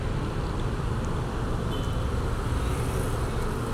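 Road traffic noise: a steady low rumble of cars passing on a city avenue.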